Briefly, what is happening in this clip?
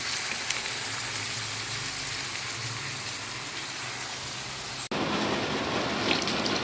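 Oil sizzling in a frying pan through several short cut clips as onion, garlic and pork fry.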